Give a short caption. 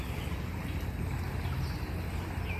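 Songbirds chirping in short, warbling phrases over a steady low outdoor rumble.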